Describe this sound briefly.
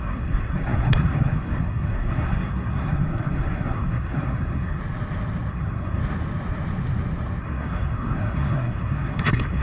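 Wind buffeting the microphone of a chest-mounted action camera on a moving road bike, with a steady low rumble of tyres on asphalt.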